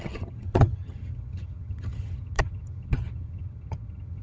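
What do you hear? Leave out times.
Foil trading-card packs being torn open, with wrappers crinkling and cards rustling as they are handled. Irregular ripping and crinkling, broken by clicks and a few dull thuds on the table.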